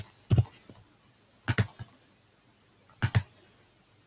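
Keystrokes on a computer keyboard and mouse clicks, a few short pairs of sharp clicks about a second apart, made while editing code and clicking a button to re-run the check.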